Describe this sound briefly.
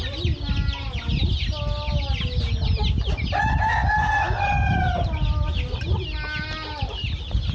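A flock of chicks peeping continuously while they feed.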